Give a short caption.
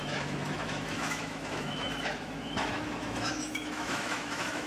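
JCB backhoe loader's diesel engine running under load while its bucket breaks up shop frontage. Repeated crashing and cracking of masonry and debris comes through over the steady engine.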